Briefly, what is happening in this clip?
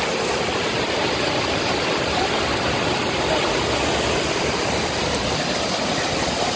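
Ocean surf breaking and washing up on a sandy beach: a steady rush of waves.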